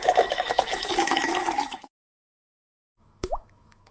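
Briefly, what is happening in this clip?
Ice cubes clinking as they are dropped into glass tumblers.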